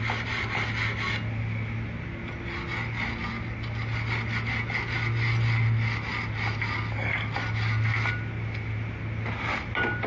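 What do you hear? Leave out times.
A stiff hand brush scrubbing the slide channels of a Ford Ranger front brake caliper clean, in quick rasping back-and-forth strokes.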